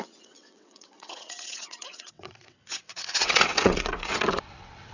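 Small blackened metal parts from a Makita 4100NB cutter (gears, a bearing housing, bolts) tipped out of a metal container onto a wooden tabletop. A few light clinks come first, then a dense clatter that lasts about a second and stops abruptly.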